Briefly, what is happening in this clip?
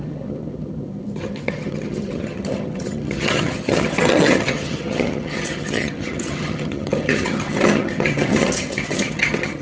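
A small cardboard box being turned over and handled in the hands.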